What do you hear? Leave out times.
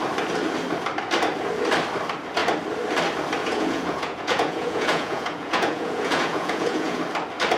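Automatic document feeders of two office copiers scanning a stack of double-sided originals: a steady whirr with a rapid, uneven run of clicks as sheets are pulled through one after another.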